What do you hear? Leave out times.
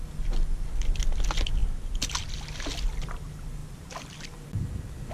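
Handling noise as a small speckled trout is unhooked and tossed back into the water.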